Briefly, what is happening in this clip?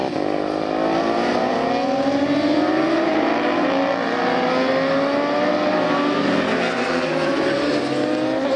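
Several 1000 cc superbike racing motorcycles passing at speed and accelerating hard. Their engine notes climb in pitch and drop back at each upshift, again and again, as the bikes come through in a pack.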